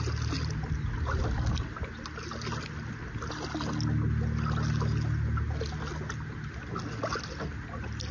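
Kayak paddling on calm water: small splashes and drips from the paddle and water lapping at the hull. Under it runs a low rumble that is loud for the first two seconds, dips, then swells again in the middle.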